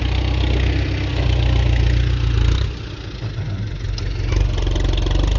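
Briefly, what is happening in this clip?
Ford 6610 tractor's four-cylinder diesel engine running steadily while pulling a disc plough through a field.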